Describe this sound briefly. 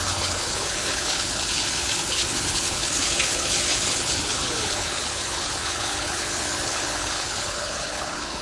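Pool pump running with water flowing through the plumbing.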